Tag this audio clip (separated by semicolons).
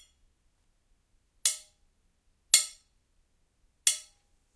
impact; metal; strike